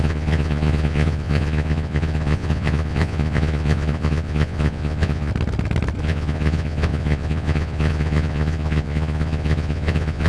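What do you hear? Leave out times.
Harley-Davidson Forty-Eight's air-cooled 1200 cc V-twin running through a Vance & Hines exhaust: a steady stream of sharp, rapid exhaust pulses.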